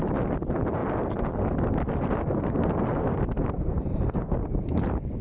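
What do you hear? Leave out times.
Wind buffeting the microphone, with water sloshing and splashing as handfuls of clams are swished and rinsed in shallow sea water.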